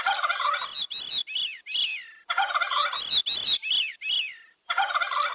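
Loud bird calls, each one arching up then falling in pitch, given in three runs of several calls separated by short silences.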